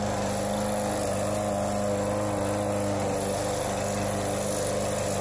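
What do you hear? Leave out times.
Gasoline walk-behind rotary lawn mower running steadily while cutting grass, its engine holding an even note.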